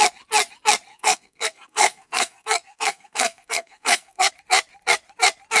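Rose-ringed parakeet giving harsh, rasping squawks in a steady, even series of about three a second.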